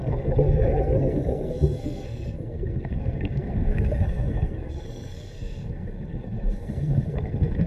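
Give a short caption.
Scuba regulator breathing heard underwater, muffled through a camera housing.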